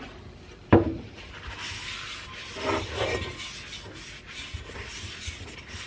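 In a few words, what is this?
scrubbing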